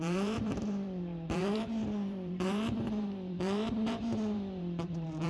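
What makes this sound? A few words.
car engine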